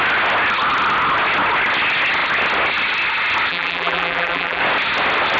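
Steady rushing noise of wind and water aboard a Solo sailing dinghy under way.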